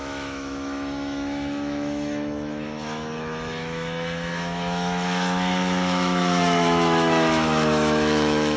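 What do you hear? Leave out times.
Saito 125a four-stroke glow engine on a radio-controlled Christen Eagle II biplane, turning a 16x6 propeller as it flies overhead.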